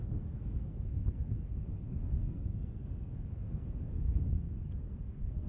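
Wind buffeting the microphone outdoors: a steady, noisy low rumble with no bird calls heard.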